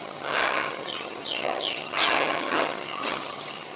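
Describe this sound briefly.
Birds calling.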